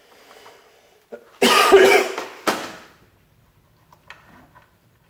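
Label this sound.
cough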